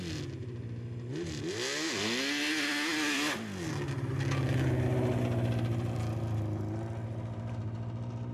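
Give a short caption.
Suzuki GSX-R 1100 hill-climb motorcycle's inline-four engine revving up and down again and again, its pitch climbing and falling with each blip.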